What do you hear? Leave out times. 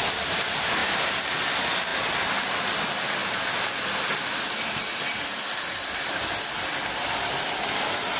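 Lionel post-war O-gauge tinplate trains running on metal three-rail track: the steady mechanical whir and rattle of their motors and wheels.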